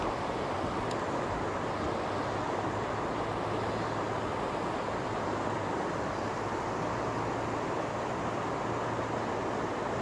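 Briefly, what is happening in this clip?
Fast river current rushing steadily, an even wash of water noise.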